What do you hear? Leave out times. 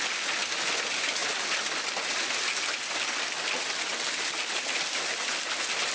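Hailstones pelting down in a heavy hailstorm: a dense, steady clatter of countless small impacts.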